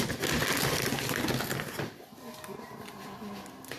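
Dry cat kibble rattling while being scooped from the crinkly plastic food bag with a cup, a dense clatter for about two seconds. It then goes quieter as the kibble is poured onto the pile in a metal pan.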